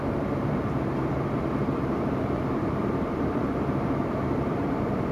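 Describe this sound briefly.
Car driving at steady speed, heard from inside the cabin: engine hum and tyre-on-road noise, even throughout with no sudden changes.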